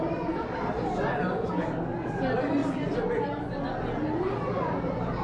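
Indistinct chatter of many people talking at once, a steady babble of voices in which no single voice stands out.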